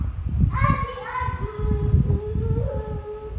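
A young girl's voice calling out in one long, drawn-out sound that slowly falls in pitch, starting about half a second in, over irregular low thumps.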